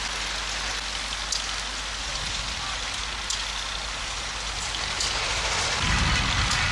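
Old engines running in a vehicle parade, heard as a steady low hum under a hiss, with a few sharp ticks. About six seconds in, a heavier engine rumble grows louder as an old army 4x4 truck drives up.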